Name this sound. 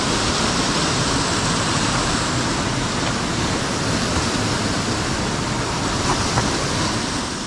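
waterfall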